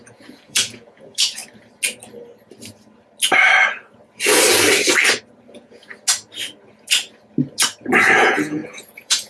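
Close-miked eating noises: a string of sharp, wet mouth clicks and smacks from chewing fruit, with three longer hissing bursts of slurping or breath in the middle and near the end.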